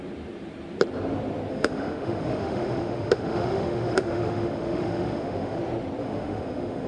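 Four sharp footsteps on stone steps, in two pairs, over a steady low background rumble.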